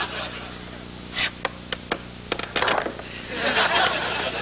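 Script pages and a plastic folder being handled: scattered sharp clicks and paper rustles, thickening into a longer rustle near the end, over a steady low hum.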